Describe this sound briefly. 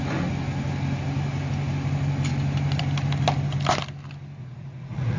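Dodge pickup truck engine running slowly with a steady low hum, while its tyre rolls over and crushes a plastic calculator.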